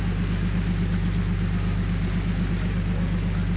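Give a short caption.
Sightseeing boat's engine running steadily under way, a loud low drone with water rushing past the hull.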